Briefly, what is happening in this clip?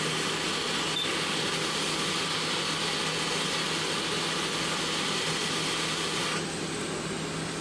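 Hot air rework gun blowing steadily as its nozzle heats solder joints on a small circuit board.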